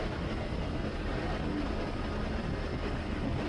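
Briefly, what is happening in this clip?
Cab noise of an Ashok Leyland tourist bus cruising on a highway: a steady drone of engine and road noise.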